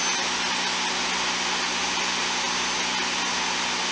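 Greenworks 1700 PSI electric pressure washer running steadily under load, its motor and pump drawing about 11.3 amps while spraying through the stock nozzle. A steady hum over a hiss.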